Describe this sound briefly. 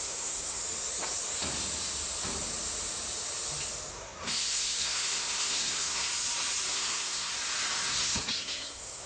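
Cutting torch hissing steadily as it cuts a long strip from steel plate.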